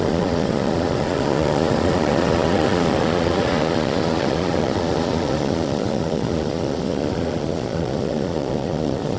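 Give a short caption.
Ocean surf breaking on a beach, a steady low noise with wind buffeting the microphone.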